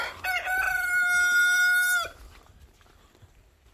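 A rooster crowing once: a single long crow of about two seconds that rises at the start, holds steady, and drops off at the end.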